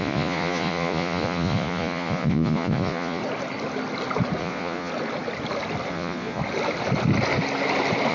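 Choppy water lapping at the shore, with a faint steady high whine underneath. Two brief louder low rushes come about two and a half seconds in and again about six and a half seconds in.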